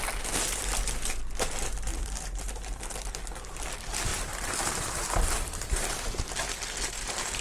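Clear plastic bag crinkling and rustling as it is pulled off a large LED ring light, with one sharp knock a bit past halfway and a few lighter clicks near the end.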